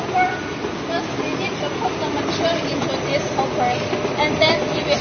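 Steady low machinery noise from packaging machines in a factory workshop, with indistinct voices talking in the background.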